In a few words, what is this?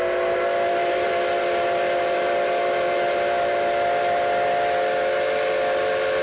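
steam whistle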